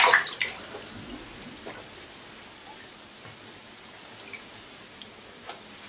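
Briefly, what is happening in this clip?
Water splashing in a bathtub as a cat swims in it.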